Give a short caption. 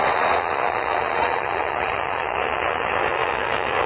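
Midland NOAA weather alert radio's speaker giving a steady static hiss while tuned to the weather broadcast.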